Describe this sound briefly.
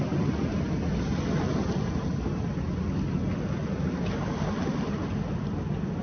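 Steady wind buffeting the microphone over the wash of sea waves, a low, even rushing noise.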